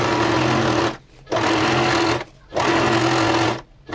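Electric domestic sewing machine stitching a seam in knit fabric, run in short stretches of about a second each with brief stops between, then started again near the end.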